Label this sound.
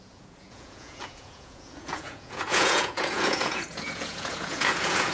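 pouring liquid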